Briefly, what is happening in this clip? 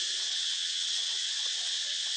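Steady high-pitched drone of insects, an unbroken hiss that holds at one level throughout, with faint wavering calls or voices underneath.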